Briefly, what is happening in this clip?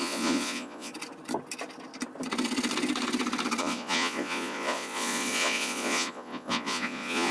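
A hand scraper rasping glued paper backing off the back of a wooden picture frame in quiet, repeated scraping strokes.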